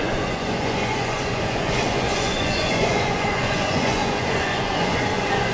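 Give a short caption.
Intermodal freight train's double-stack well cars and trailer cars rolling past at speed: steel wheels rumbling and clacking over the rails, with a thin wheel squeal coming and going.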